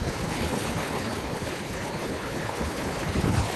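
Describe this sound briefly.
Sea surf.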